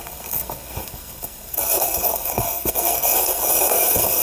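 Gift wrapping paper rustling as a wrapped present is handled, starting about two seconds in, with a few soft knocks.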